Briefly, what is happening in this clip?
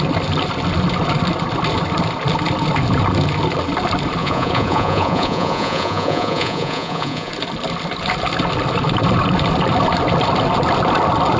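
Scuba regulator breathing underwater.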